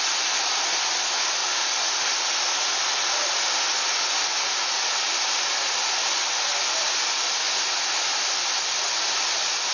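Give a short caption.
Steam locomotive letting off steam.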